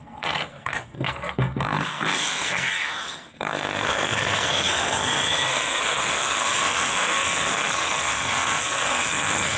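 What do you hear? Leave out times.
Handling clicks and knocks.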